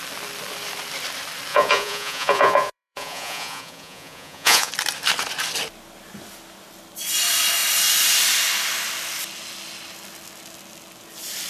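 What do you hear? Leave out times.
Whole wheat crepe batter sizzling in a hot cast-iron pan, with sharp clicks and scrapes of a utensil against the pan now and then.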